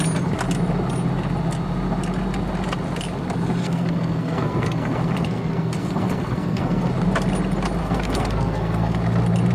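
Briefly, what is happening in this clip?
A four-wheel-drive vehicle's engine running under load as it crawls over a rocky trail, heard from inside the cab, with constant rattling and jingling of loose items as it jolts.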